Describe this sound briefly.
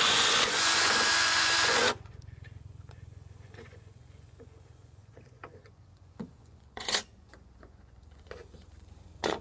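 Cordless drill driving a spade bit through plywood.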